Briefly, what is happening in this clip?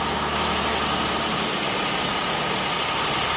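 Rendering plant machinery running: a screw press and a decanter centrifuge spinning at high speed. The sound is a loud, steady mechanical drone with a constant whine and a low hum.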